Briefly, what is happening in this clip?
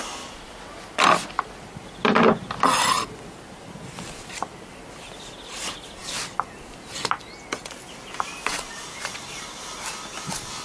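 A knife slicing raw lamb on a wooden cutting board: scattered light clicks and scrapes of the blade through meat and against the board.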